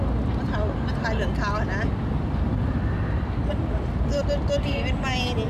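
Short bursts of people talking, once early on and again near the end, over a steady low rumble of outdoor background noise.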